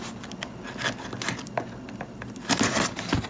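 Packing tape being peeled off a cardboard box: scattered crackles and short rips, the loudest a little before two and a half seconds in.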